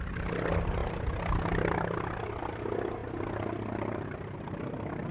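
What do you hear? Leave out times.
Grumman Wildcat fighter's radial piston engine in display flight.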